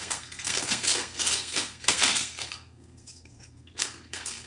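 Crinkling and tearing of a toy blind-bag packet being pulled open by hand, in quick bursts of rustling with a pause of about a second before a few more.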